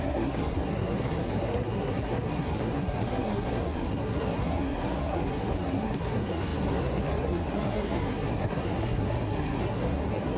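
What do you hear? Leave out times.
Steady wind rush and road noise on a camera mounted low on a Harley-Davidson motorcycle cruising down the road, with the engine running underneath at a constant speed. No changes in pace or pitch.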